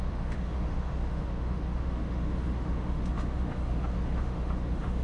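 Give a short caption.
Scania S450 truck's six-cylinder diesel engine and road noise heard inside the cab while driving.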